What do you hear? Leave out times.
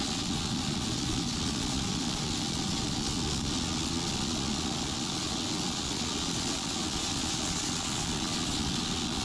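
Small ocean waves breaking and washing up a sandy beach in a steady hiss, over a low rumble of wind on the microphone.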